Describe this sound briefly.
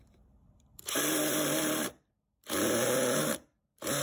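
Cordless drill driving wood screws into a plywood stool base.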